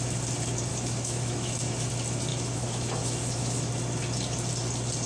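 Steady rushing background noise of a commercial kitchen, with gas range burners running under a constant low hum and a few faint clicks.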